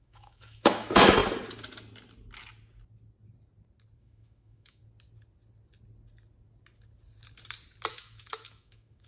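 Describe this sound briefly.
Small plastic toy containers handled and opened by hand: scattered clicks, taps and plastic crinkling.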